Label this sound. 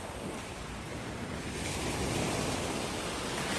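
surf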